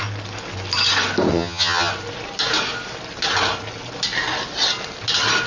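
Metal wok spatula scraping and stirring through mapo tofu in a wok, in repeated strokes a little under a second apart. The third addition of starch slurry is being worked in to thicken the sauce.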